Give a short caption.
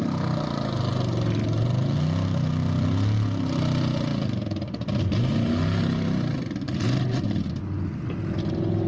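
Engine of a lifted Ford F-series mud truck on big tractor tires, revving up and down over and over.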